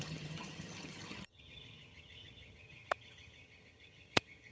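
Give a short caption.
Kitchen water sounds while dried bottle gourd is rinsed.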